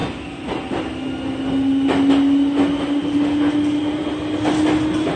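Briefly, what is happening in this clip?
Meitetsu 5000 series electric train running, heard from inside the car.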